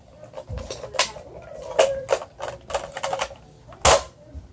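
Plastic toy blaster being handled: a quick, irregular run of sharp clicks and clacks, with one loud snap about four seconds in.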